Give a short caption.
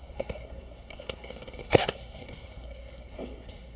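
Airsoft guns firing.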